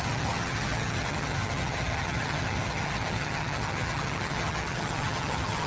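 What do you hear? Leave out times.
Steady outdoor city ambience: a low rumble of distant road traffic and wind with an even hiss over it.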